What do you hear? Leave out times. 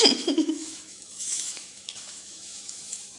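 Scuffling and swishing on a stone floor as a playful cat rolls and swats at something waved past it.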